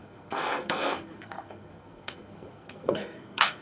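Short bursts of scraping as a cordless drill briefly turns a homemade high-speed-steel reverse boring bar, shaving a countersink into a plastic part. There are two bursts about half a second and a second in, then two more near the end, the last the loudest.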